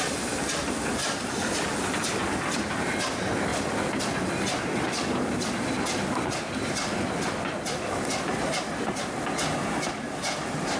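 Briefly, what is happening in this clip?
Steam locomotive hauling a goods train.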